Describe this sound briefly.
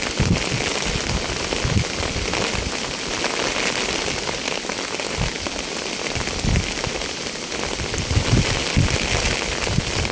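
Steady rainfall hissing.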